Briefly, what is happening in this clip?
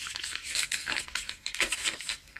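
A large folded paper instruction sheet being unfolded and handled, rustling and crinkling.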